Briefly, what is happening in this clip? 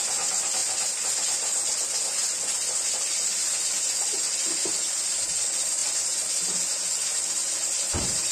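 Liver and onions sizzling in a steel pot as a steady high hiss.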